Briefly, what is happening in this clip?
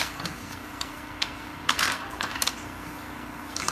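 A baby's hands and a plastic baby food pouch tapping and slapping on a tile floor as she crawls.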